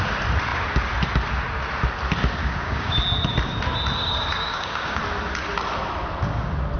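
Echoing sports-hall din during a volleyball match: scattered thumps of ball and feet on the court floor, a few short high-pitched tones, and distant voices.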